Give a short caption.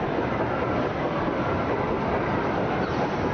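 Loud, steady din of a busy arcade, with machines and crowd noise blending into one continuous rumble.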